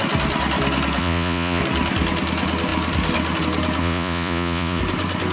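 Single-cylinder diesel engine of a two-wheel walking tractor running steadily with a rapid, even chugging as it drags its cage-wheel rotor through a flooded rice paddy.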